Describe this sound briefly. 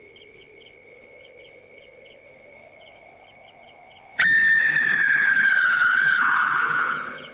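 Film soundtrack of night insects: a steady high trill with short chirps in quick groups of three or four, over a low eerie tone that slowly rises and falls.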